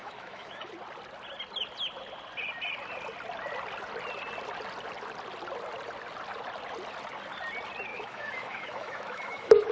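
Running water, a steady hiss, with a few short bird chirps about one and a half seconds in. Just before the end, a bell is struck once and keeps ringing.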